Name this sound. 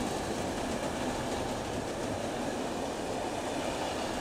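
freight train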